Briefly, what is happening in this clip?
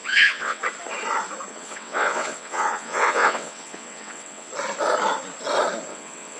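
Macaques calling.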